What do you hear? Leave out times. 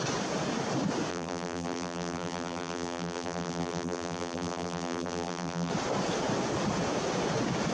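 Steady rushing noise with no distinct events, such as wind across an outdoor microphone.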